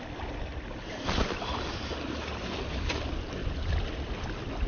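Steady wind and water noise with a sharp click about a second in and a fainter click near the middle, as a spinning rod and reel is handled and cast.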